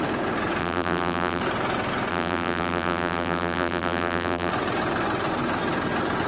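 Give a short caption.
Tractor engine running steadily while it drives a chaff cutter through a shaft.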